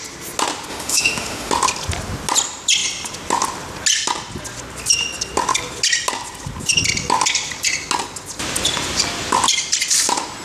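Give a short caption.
Tennis balls being struck by racket strings and bouncing on a hard court.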